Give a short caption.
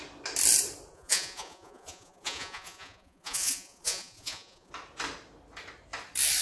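Hand ratchet clicking in short runs of strokes, a dozen or so, with a few longer runs, as pedestal-mount rocker-arm bolts are loosened on an engine's cylinder head.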